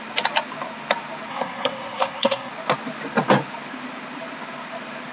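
A dozen or so sharp, irregular clicks of a computer keyboard and mouse, the loudest about three seconds in.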